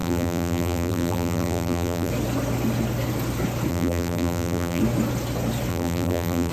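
Water pouring and splashing steadily in a large overflow aquarium system, over a constant low hum from the circulation pump.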